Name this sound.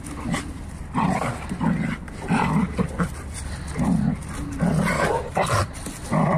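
dog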